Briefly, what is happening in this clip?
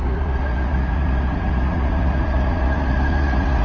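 Case 2670 four-wheel-drive tractor's Case 504 six-cylinder diesel engine running steadily as the tractor drives on the road.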